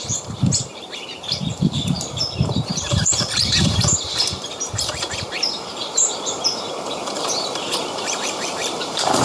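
Small songbirds at a feeder chirping in many short, high calls, mixed with low gusty thumps and a brief rustling burst near the end.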